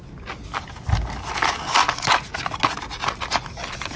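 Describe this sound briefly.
A cardboard box of plastic twist-on wire nuts being handled.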